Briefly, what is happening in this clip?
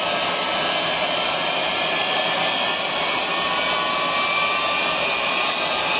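Jet engine running hard: a steady, loud rush with turbine whines that climb slowly in pitch, one after another.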